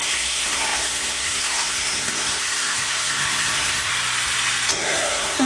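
Fried raw-mango pieces sizzling in hot oil and spice masala in a kadhai while a spatula stirs them. A sharp knock comes about five seconds in, and a few more spatula knocks follow near the end.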